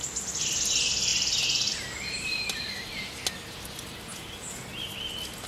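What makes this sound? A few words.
birds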